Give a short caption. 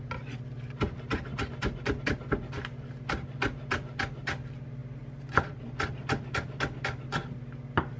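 A chef's knife chopping a green onion on a wooden cutting board, in a run of quick, even strokes.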